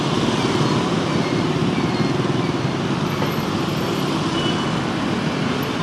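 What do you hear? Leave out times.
Dense city street traffic: motorbikes, scooters and cars running past close by in a steady rumble, with a few short horn toots scattered through it.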